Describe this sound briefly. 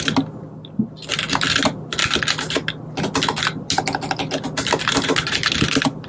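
Typing on a computer keyboard.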